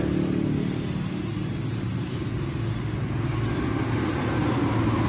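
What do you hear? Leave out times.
A motor vehicle's engine running steadily, low-pitched and even throughout.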